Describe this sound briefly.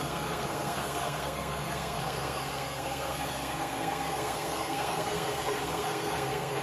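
Electric sheep shears running with a steady hum while the handpiece clips fleece from a sheep.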